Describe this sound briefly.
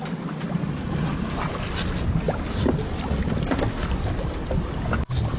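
A knife chopping and shaving the husk of a green coconut.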